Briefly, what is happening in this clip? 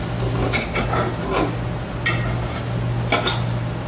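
Forks clinking and scraping against plates while enchiladas are cut into and scooped up, with a few scattered sharp taps over a steady low hum.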